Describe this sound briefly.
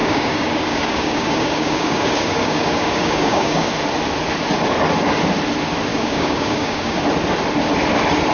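Tobu 1800 series electric train, motor car MoHa 1839, running at speed, heard from inside its vestibule deck.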